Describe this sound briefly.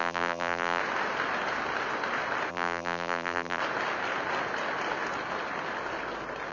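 Applause.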